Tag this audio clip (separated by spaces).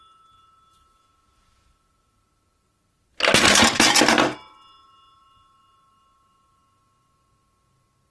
Tonal Ringing Plastic Finish Rattling Bell Hit Handset Boom Old Clink Crash SABA-W48 Impact Telephone METAL